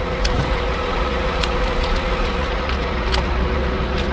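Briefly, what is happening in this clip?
An engine running steadily with a constant hum, with scattered light clicks and knocks close by throughout.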